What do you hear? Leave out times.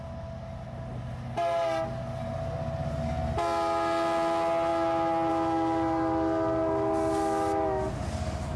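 Freight train's diesel locomotive sounding its multi-chime air horn in the grade-crossing signal: two long blasts, one short and one long, over the low rumble of the locomotive.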